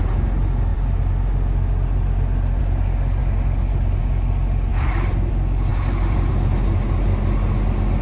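Semi truck's diesel engine running steadily at idle just after starting, building air pressure while the low system air pressure warning is on after a governor valve replacement. A short hiss about halfway through.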